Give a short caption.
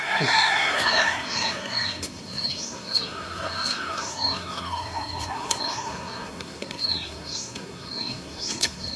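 Backyard chickens calling.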